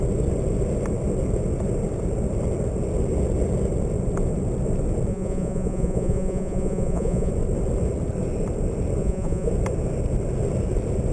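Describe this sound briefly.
Steady wind rush and road noise of a vehicle driving at speed, picked up at the cab's open side window.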